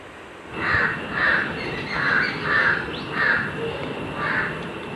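Crow cawing, six harsh caws in a quick series beginning about a second in, over a steady outdoor background.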